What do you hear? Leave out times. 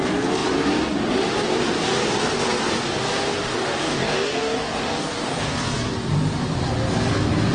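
A pack of short-course off-road race trucks racing, several engines revving up and down at once over a rush of noise.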